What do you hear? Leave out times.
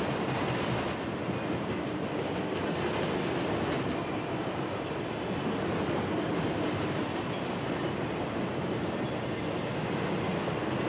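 A train rolling past close by: its steel wheels run on the rails with a loud, steady rumble, and a few faint high wheel tones come through now and then.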